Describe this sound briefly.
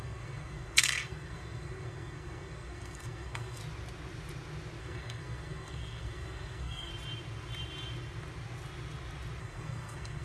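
Steady low background rumble.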